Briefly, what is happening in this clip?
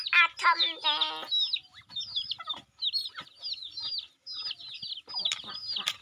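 Poultry chicks peeping rapidly and without pause, with adult fowl calling among them.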